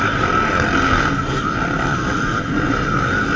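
Many off-road motorcycle engines running at once as a large pack rides past, making a steady, buzzing drone.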